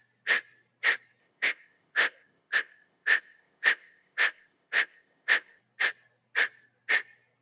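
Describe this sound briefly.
Kapalbhati breathing.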